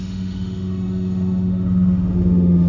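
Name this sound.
RC car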